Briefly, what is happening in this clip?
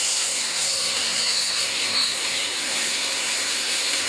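The Beriev Be-200's two turbofan engines run at taxi power as the aircraft taxis: a steady jet rush with whining tones.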